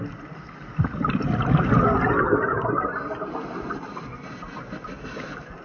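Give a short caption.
Scuba breathing heard underwater through a regulator.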